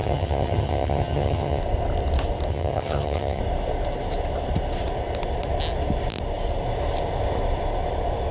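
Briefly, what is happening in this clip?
Passenger train running along the track, heard from inside the carriage: a steady rumble and rattle, with a few sharp clicks along the way.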